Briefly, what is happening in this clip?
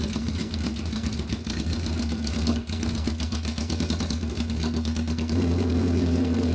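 Honda CB750 inline-four engine idling loudly through open exhaust pipes with no mufflers or baffles, shortly after starting.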